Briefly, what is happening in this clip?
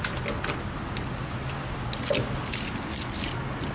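A wooden double door being shut up, with metal jangling like keys.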